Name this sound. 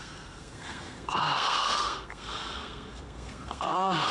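human breathing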